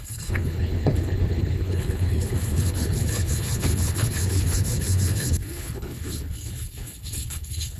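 Small abrasive pad scrubbing back and forth over the cast-iron body of a hand plane, a steady rubbing with a brief knock about half a second in.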